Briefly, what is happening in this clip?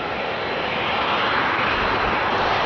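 Boeing 737's twin turbofan jet engines on final approach, growing louder as the airliner nears and passes low overhead.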